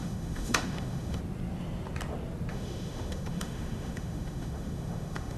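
Light plastic clicks of buttons pressed on a TI-84 Plus C Silver Edition graphing calculator, coming irregularly over a low room hum, with one sharper click about a second in.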